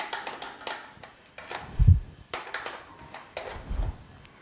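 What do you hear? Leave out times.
Metal clinks, taps and scrapes, with a few dull thumps, as a gas stove's burner tube and its gas pipe are loosened and handled in the steel stove frame.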